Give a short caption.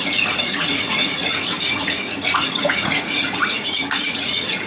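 Metal spoon stirring salted water in a mixing bowl, a continuous run of small clinks and scrapes as it sweeps round the bowl, dissolving the salt for dough.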